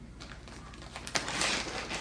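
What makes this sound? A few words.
plastic wrapping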